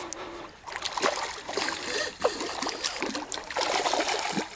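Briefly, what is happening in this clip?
Water splashing at the surface in irregular bursts as a small hooked carp thrashes on the line.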